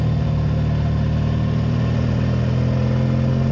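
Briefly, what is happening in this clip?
Racing sidecar outfit's engine heard from on board at full race pace.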